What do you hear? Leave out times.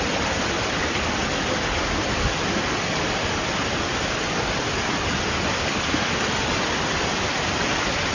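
Steady rushing and splashing of water from the marble fountain's jets falling into its basin, mixed with falling rain.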